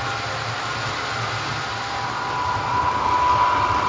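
H0 model trains running on the layout: a steady rolling rumble of small metal wheels on the track with a thin, high motor whine that grows louder about three seconds in.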